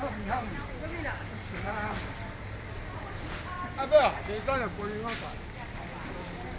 Zhongzheng Rd., Xizhi Dist., New Taipei City - Traditional markets